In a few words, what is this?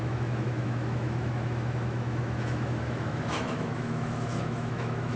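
elevator pump motor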